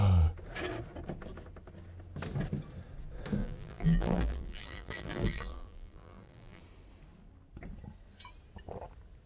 Male Screams
Own personal scream I did for my movie Rain Machine
It's magical to add secretly your own voice to an actor
agony, crazy, fall, falling, fear, pain, screak, scream, squeal, torment, yell